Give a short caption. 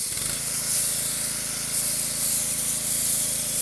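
Pressure washer running a foam cannon.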